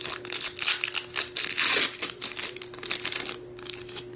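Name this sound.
foil wrapper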